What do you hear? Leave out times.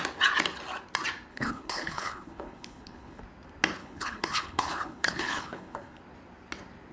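A metal spoon scraping and clinking against a white bowl as chicken cubes are stirred through a thick cream marinade to coat them. It comes as irregular scrapes and sharp clicks in uneven runs.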